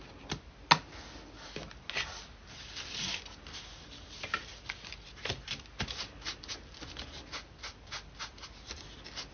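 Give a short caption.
Paper and craft supplies handled on a wooden table: paper sliding and rustling.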